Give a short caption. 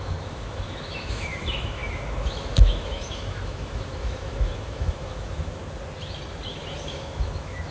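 Small songbirds chirping and calling in short bouts of quick, falling notes, over a steady low wind rumble on the microphone. There are a few dull thumps.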